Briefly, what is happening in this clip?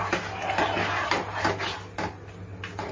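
Spatula stirring a thin tomato curry in a non-stick pot: soft sloshing and scraping, with a few light knocks of the spatula against the pot, over a steady low hum.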